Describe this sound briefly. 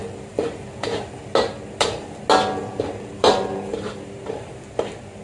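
Metal spatula stirring in a stainless steel wok: irregular clanks and scrapes against the pan, each with a short metallic ring.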